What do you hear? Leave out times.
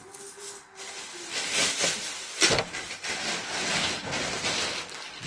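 Close rustling and handling noise, irregular and scratchy, broken by a few sharp knocks.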